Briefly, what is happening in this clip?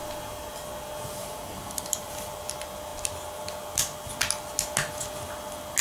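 Plastic K'nex rods and connectors snapping together as pieces are pressed into place: sharp clicks.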